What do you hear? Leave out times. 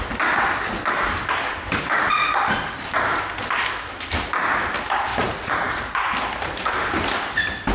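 Table tennis rally.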